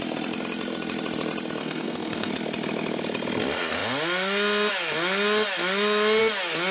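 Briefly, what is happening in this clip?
Chainsaw fitted with a Piranha carving tool running at high revs as it carves into a log.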